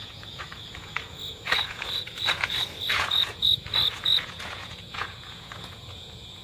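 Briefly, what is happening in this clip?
Night insects such as crickets singing.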